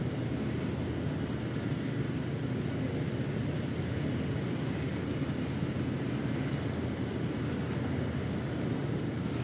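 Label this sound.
ambient noise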